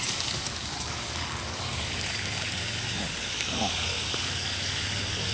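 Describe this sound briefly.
Dogs wading and splashing through shallow pond water.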